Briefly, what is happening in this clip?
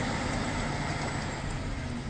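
Semi truck hauling a shipping-container trailer, its diesel engine a steady low rumble as it turns through an intersection.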